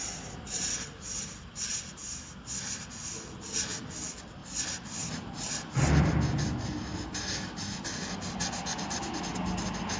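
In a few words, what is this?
marker pen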